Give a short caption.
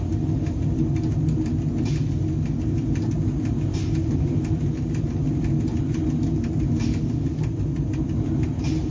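Inside the cab of a VL10U electric locomotive under way: a steady low rumble.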